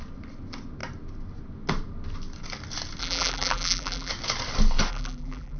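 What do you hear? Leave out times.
Hockey card pack wrappers crinkling and tearing as packs are ripped open, with cards being handled.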